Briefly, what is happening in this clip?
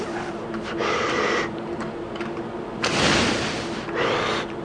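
A man breathing hard through a set of heavy dumbbell forearm curls.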